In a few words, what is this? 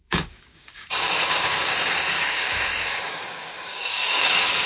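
hammer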